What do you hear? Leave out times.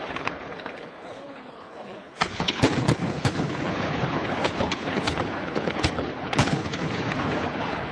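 Aerial firework shells bursting in a dense, continuous barrage of sharp bangs over a loud rumble.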